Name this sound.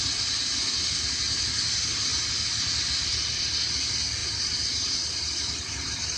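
hiss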